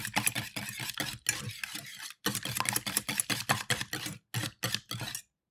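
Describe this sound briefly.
Wire whisk beating two raw eggs in an enamel metal bowl: rapid strokes of the wires clicking against the bowl, stopping briefly a few times.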